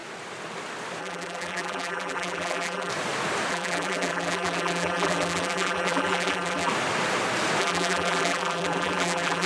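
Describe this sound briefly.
The Venetikos river rushing in shallow rapids over a stony bed.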